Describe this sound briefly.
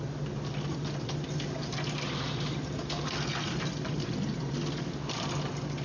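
Boiling water poured from a pot onto empty plastic bottles in a stainless steel sink: a faint steady trickle with a few brief sharper splashes.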